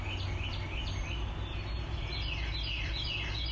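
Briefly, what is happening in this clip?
Water pouring over a low dam spillway and rushing through rocky shoals, a steady low rush.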